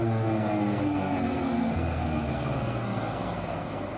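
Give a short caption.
Rosenbauer Panther airport fire truck's engine driving past at speed, its engine note falling in pitch and fading as it draws away.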